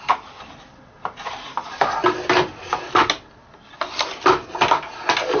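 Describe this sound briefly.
Marbles clicking and rattling down wooden HABA marble-run ramps and clattering into plastic toy trucks: many quick clicks and rolling rattles in irregular runs.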